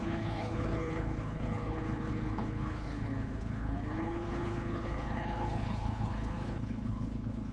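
Radio-controlled electric model plane flying, its motor and propeller giving a steady whine. The pitch sags about halfway through, climbs back, and the whine cuts off sharply about six and a half seconds in. A low steady hum runs underneath.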